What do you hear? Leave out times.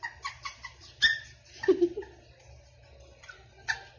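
A small dog scrambling on tiled stairs: rapid sharp clicks of claws on tile, mixed with short high squeaks.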